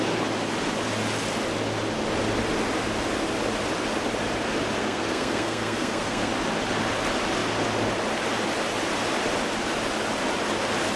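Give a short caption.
Steady rush of breaking waves and boat-wake spray, with some wind on the microphone.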